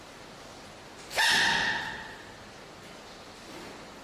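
A baby giant panda's sneeze: one sudden, high-pitched squeak about one and a half seconds in, fading within about half a second, over a faint steady hiss.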